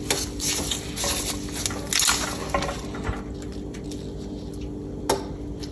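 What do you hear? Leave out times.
Pistol disassembly handling noise from a Tanfoglio Stock II. Gloved hands make a series of short metal clicks and clacks as the slide and frame parts are worked, with soft rubbing in between.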